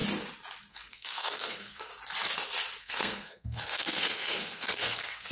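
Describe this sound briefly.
Clear plastic polybag around a packaged cotton vest crinkling and rustling in irregular bursts as it is handled and the vest is worked out of it, with a few dull knocks.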